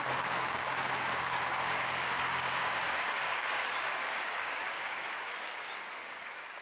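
Audience applauding, the clapping dying away gradually and fading out at the very end.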